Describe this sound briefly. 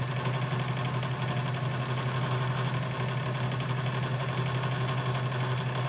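1958 Atlas Craftsman metal lathe running steadily, its motor and drive humming, while a center drill in the tailstock cuts into a spinning drill-rod bar.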